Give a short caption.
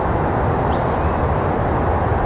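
Steady low outdoor background rumble and hiss, with a few faint, very short high chirps scattered through it.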